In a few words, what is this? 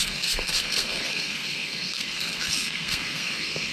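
leaf litter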